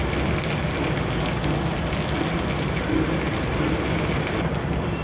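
Steady hiss with faint, scattered crackling from a sizzler plate heating over a gas burner until it is very hot; the higher part of the hiss drops away about four and a half seconds in.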